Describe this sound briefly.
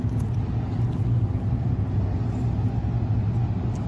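A steady low machine hum, with faint small clicks and scrapes of a knife cutting meat away from deer ear cartilage.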